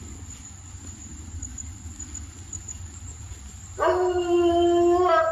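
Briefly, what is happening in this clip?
Steady low rumble.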